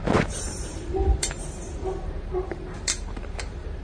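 A steel spoon stirring thick suji halwa in an iron kadhai, clinking lightly against the pan three or four times.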